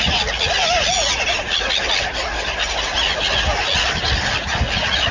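A crowd of waterbirds calling over one another, gulls, ducks and geese, in a dense, steady chatter of squawks and honks, with a run of lower, wavering calls about a second in.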